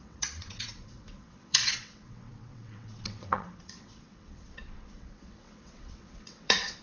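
A utensil clinking and knocking against a mixing bowl while a potato salad is stirred together, with scattered light clicks and two sharper knocks, one about two seconds in and one near the end.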